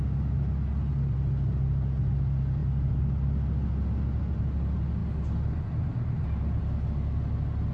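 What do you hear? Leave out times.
BMC Condor bus engine with a blown exhaust, heard from inside the passenger saloon as a loud low drone.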